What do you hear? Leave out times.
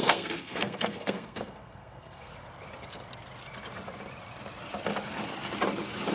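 CEN F450 radio-controlled pickup truck, brushless motor on a 2S battery, driving over dry grass and dirt.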